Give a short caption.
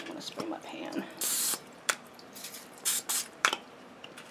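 Paper cupcake liners crinkling and rustling as they are handled and set into a metal muffin tin.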